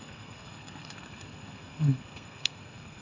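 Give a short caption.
Fingers scratching and pressing into dry, crumbly soil and leaf litter while digging for hed phao mushrooms, giving a few small sharp clicks and crackles.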